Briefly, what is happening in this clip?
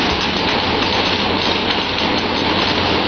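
Steady rush of water spray and sea along a tuna pole-and-line fishing boat's hull, with a low steady engine hum underneath and many small scattered knocks and slaps as tuna are swung aboard onto the deck.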